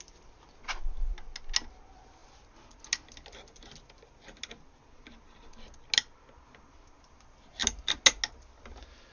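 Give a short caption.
Irregular metallic clicks, clinks and taps of a steel hand feed lever and its small linkage parts being handled and fitted on a lathe cross slide.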